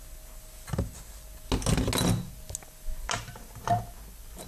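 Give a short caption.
A series of knocks and thuds from things being handled and set down on a workbench.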